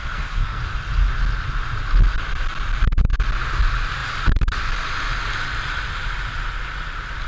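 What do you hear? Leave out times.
Whitewater of a shallow river rapid rushing around an open canoe as it runs through, under heavy wind rumble on the microphone.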